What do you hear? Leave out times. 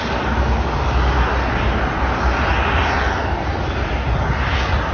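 Jet engines of a narrow-body airliner rolling along the runway, a steady rumbling roar with a few swelling whooshes.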